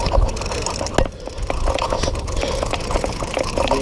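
Conventional baitcasting reel being cranked against a hooked red drum pulling on the line, giving a run of sharp, irregular clicks and ticks, with one loud sharp click about a second in. A low rumble runs underneath.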